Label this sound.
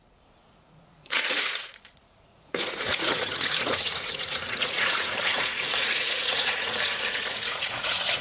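water pouring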